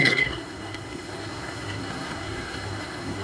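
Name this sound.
running tap water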